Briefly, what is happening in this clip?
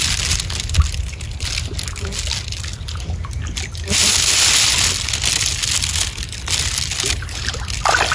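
A dog wading through shallow water, its legs sloshing and splashing.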